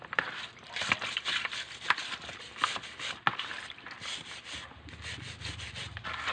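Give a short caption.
Stiff scrub brush scrubbing the shell of a spiny lobster: quick, rasping back-and-forth strokes, with a few short pauses.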